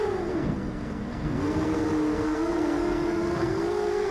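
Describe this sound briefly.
Brushless motors and propellers of a ZMR250 racing quadcopter (DYS 1806 motors, Gemfan 5040 props) whining, heard loud from the quad's own onboard camera.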